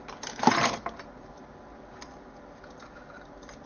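Small metal binder clips clinking as they are handled and fitted onto a cardstock corner, with one louder metallic clatter about half a second in, then a few faint clicks.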